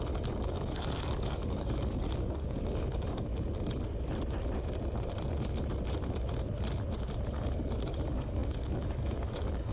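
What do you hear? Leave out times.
Wheels of a dryland dog-sled rig rolling steadily along the trail, pulled by a four-dog team, with wind buffeting the microphone. The noise is loud and even throughout, heavy in the low end with a fine crackle over it.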